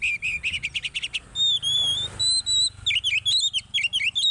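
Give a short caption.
Oriental magpie-robin singing loudly and at length.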